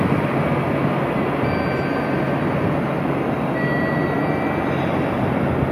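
JR Central 315 series electric train rolling slowly into a station platform. Its running noise is steady, with faint high whining tones coming and going.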